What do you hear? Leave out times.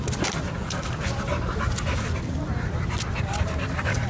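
Dog panting while it noses among rocks, with faint scattered clicks.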